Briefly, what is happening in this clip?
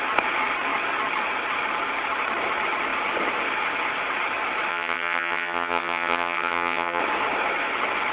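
Steady radio hiss on an open space-to-ground voice channel between transmissions, thin and narrow like a radio link.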